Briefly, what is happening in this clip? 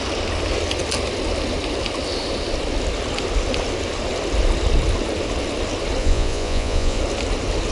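Shallow river water running over the rocks of a low weir, a steady wash, with low gusts of wind rumbling on the microphone now and then.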